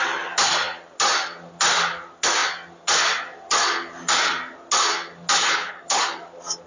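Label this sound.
hammer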